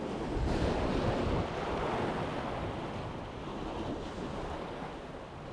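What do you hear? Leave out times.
Sea waves washing against a rocky shore, with wind buffeting the microphone: a steady rushing noise, heavy in the low end.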